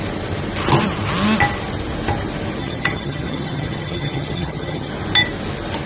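Metal fork stirring dry flour in a bowl, clinking against the bowl a handful of times, with the sharpest clinks about half a second in and again near the end.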